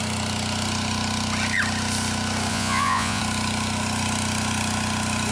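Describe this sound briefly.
Engine running steadily to drive the water pump on a tank truck, feeding a hose that sprays a strong jet of water.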